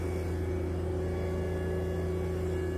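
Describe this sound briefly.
John Deere tractor engine running at a steady speed, an unbroken, even drone heard close up from the operator's seat while the tractor plows snow with a rear blade.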